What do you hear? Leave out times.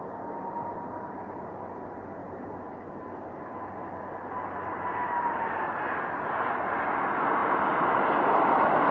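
Jet engines of an Air Transat Airbus A330 airliner landing.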